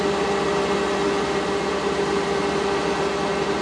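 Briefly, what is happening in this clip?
MBTA HSP46 diesel locomotive standing and running with a steady, loud hum.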